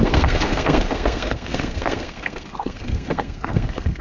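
Mountain bike rolling down a rocky trail: irregular clacks and rattles from the bike over the rocks, with wind rumbling on the microphone, busiest in the first two seconds and quieter after.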